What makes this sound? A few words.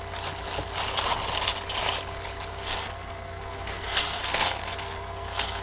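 shopping bag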